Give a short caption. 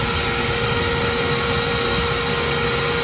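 Bee vacuum running steadily, a motor drone with a steady whine, its hose held at the opening of an electrical box to suck up bees as they come out.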